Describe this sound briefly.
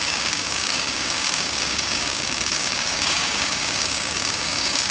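Robotic laser welding cell at work: a steady hiss with a mechanical whirr as the laser welds and the positioner turns the part.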